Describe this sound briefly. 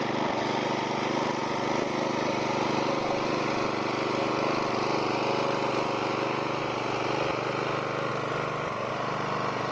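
3.75 hp Briggs & Stratton single-cylinder vertical-shaft engine on a rebuilt MTD rototiller running steadily at an even speed.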